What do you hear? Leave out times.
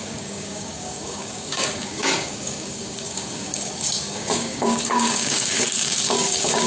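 Cumin seeds sizzling in hot oil in a nonstick kadhai as a tempering (tadka).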